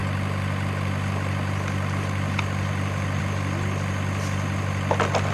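A heavy truck's engine idling: a steady, unchanging low hum that cuts off abruptly just before the end. A few light knocks come just before it stops.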